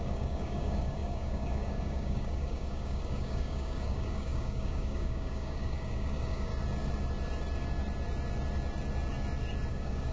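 Helicopter engine and rotors running steadily in cruising flight, heard from inside the cabin: a constant heavy drone with a faint steady whine above it.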